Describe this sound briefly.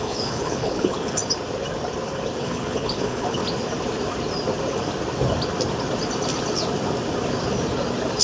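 Small songbirds calling in short, scattered high chirps over a steady background hiss. A few sharper, louder notes stand out.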